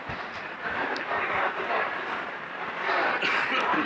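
Busy exhibition-hall background noise: an even din of indistinct distant voices and activity, with a few sharp knocks or clatters about three and a half seconds in.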